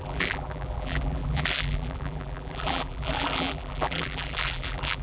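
Irregular scraping and rubbing as screws for the light fixture's mounting clips are driven into the ceiling by hand with a screwdriver, with one louder scrape about one and a half seconds in, over a low steady hum.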